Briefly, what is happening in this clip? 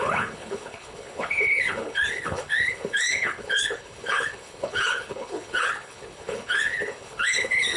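Newborn golden retriever puppies squeaking and crying.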